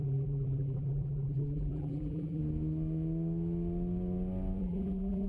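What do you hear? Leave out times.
Mazda RX-7's two-rotor rotary engine heard from inside the cabin, pulling hard on track.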